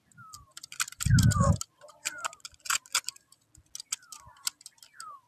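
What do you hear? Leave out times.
Caged chukar partridge giving soft, short calls that fall in pitch, several times, amid scattered sharp clicks.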